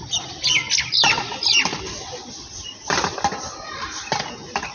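Badminton rackets striking a shuttlecock back and forth in a doubles rally: a series of sharp hits, the loudest about three seconds in. Quick swishing sounds come in the first two seconds.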